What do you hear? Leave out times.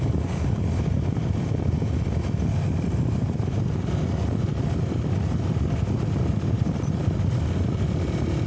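Motorcycle engine running steadily at cruising speed, mixed with wind noise rushing over the handlebar-mounted microphone.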